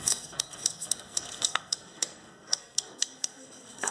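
A pinscher's claws tapping and scratching at a glass door: an irregular run of sharp clicks.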